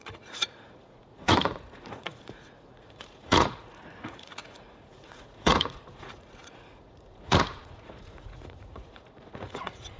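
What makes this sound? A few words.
digging tool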